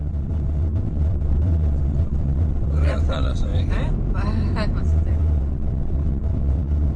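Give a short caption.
Car driving, heard from inside the cabin.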